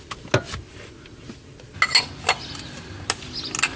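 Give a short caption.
Ratchet wrench clicking in repeated short strokes as it loosens the Porsche Cayman S's canister oil filter housing. In the later part, oil dribbles down from the open filter housing in a soft, steady trickle.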